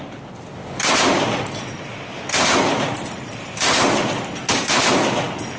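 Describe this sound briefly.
Light machine gun firing fully automatic in about a dozen short bursts.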